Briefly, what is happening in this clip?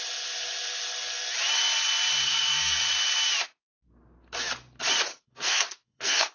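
Makita 18 V cordless drill motor running at different trigger speeds.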